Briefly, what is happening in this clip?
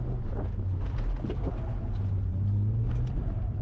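Mazda MX-5 roadster's four-cylinder engine heard from the open cockpit, its note rising and falling several times as the car accelerates and slows, with wind noise over the open top.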